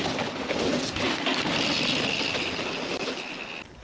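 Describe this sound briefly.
Specialized Stumpjumper Evo mountain bike riding down a dirt forest trail, its tyres rolling and crackling over dirt and twigs, getting louder as it comes closer.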